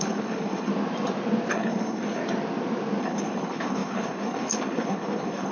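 Several faint computer mouse clicks, scattered through near-silent room tone, with one sharper click about four and a half seconds in.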